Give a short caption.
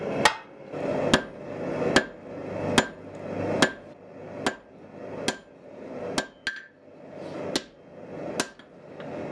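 Hand hammer striking red-hot truck-spring steel on a swage block and anvil.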